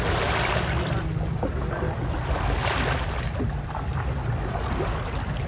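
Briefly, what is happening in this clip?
Water sloshing and splashing against a boat's hull, with a steady low rumble of wind on the microphone.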